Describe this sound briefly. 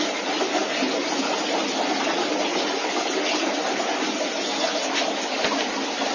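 Water running steadily.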